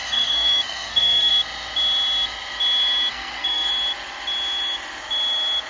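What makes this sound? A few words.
RC wheel loader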